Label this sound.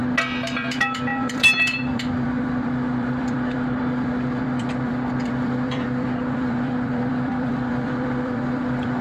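wrench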